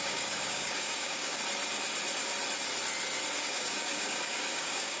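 Home-made belt sander driven by an angle grinder, running at steady speed with its sanding belt spinning freely: a steady, high-pitched whirring hiss.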